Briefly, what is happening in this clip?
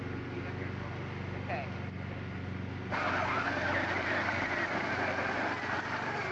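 Small engine of a children's youth four-wheeler (ATV) idling steadily.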